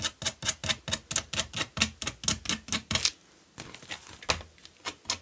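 Quick scratching strokes of a sewing needle raking along a fabric edge to fray it, about seven a second. They pause briefly a little past halfway, then resume more softly.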